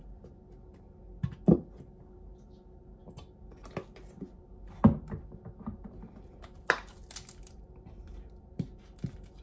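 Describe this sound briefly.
A metal spoon knocking and clinking against a ceramic bowl, with a couple of hissing squirts from plastic squeeze bottles of mayonnaise and ranch.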